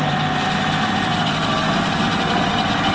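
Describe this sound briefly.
LAV-25 light armored vehicle's Detroit Diesel 6V53T two-stroke diesel engine running steadily as the vehicle drives into the water and swims away, with a few faint knocks.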